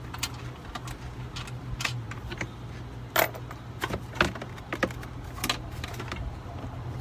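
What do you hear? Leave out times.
Scattered metallic clinks and clicks of hand tools and loose bolts being handled, irregular rather than rhythmic, over a steady low hum.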